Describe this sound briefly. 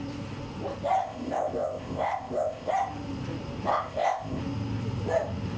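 A dog barking.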